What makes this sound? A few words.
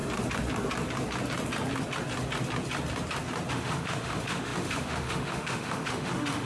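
treadmill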